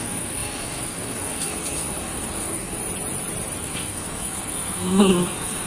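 Steady, even background noise with no distinct events, and a short laugh near the end.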